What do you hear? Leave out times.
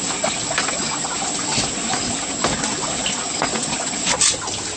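Dishes and kitchen utensils being handled.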